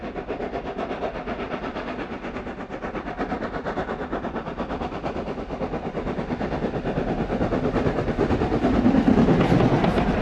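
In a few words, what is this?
steam train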